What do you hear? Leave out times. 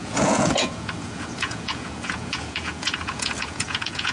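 Oil drain plug being unscrewed by hand from a 2015 Ford Fiesta's oil pan.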